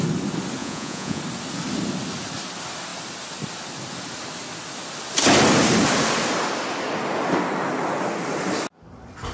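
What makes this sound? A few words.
thunder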